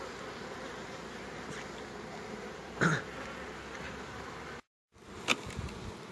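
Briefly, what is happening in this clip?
Honeybee colony humming steadily over an open hive.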